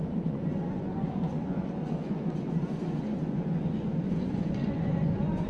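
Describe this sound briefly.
A wire shopping trolley rolling across a hard store floor, its wheels and basket giving off a steady low rattling rumble.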